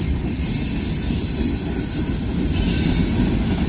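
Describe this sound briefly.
Freight train covered hopper cars rolling past: a steady low rumble of steel wheels on rail.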